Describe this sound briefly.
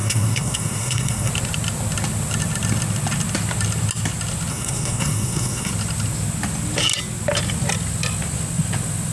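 Scattered sharp clicks and knocks from a caulking gun being worked and metal post caps handled and set onto wooden posts, over a steady low hum.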